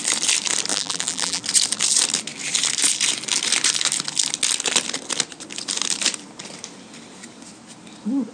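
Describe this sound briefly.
A trading-card pack's foil wrapper being torn open and crinkled by hand.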